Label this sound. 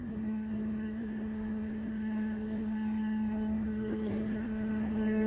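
cello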